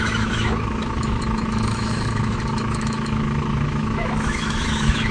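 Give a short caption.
A steady low engine hum runs throughout. Several brief bursts of hiss come and go over it.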